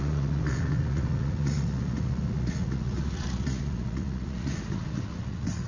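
Car engine running while driving, heard from inside the cabin: a steady low hum with road noise and a few faint rattles. The hum eases slightly near the end.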